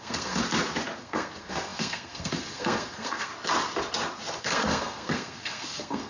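A dog rooting in a small cardboard box, shoving and tugging at it: irregular knocks, scrapes and rustles of cardboard, with the sharpest knock a little after two and a half seconds in.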